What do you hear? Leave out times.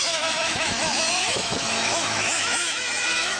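Several radio-controlled off-road buggies running on a dirt track, their small high-revving engines rising and falling in pitch as they speed up and brake.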